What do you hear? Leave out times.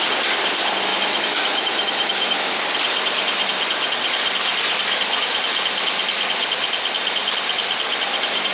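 Steady machine noise of automatic LED die-bonding machines running on a production floor: an even whir with a steady high whine and a low hum, and faint rapid ticking from the working bond heads.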